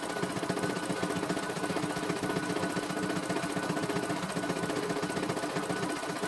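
CNY E900 computerized embroidery machine stitching a design: a rapid, steady chatter of needle strokes as the hoop carriage steps the fabric under the needle.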